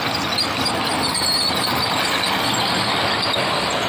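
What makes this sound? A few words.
model train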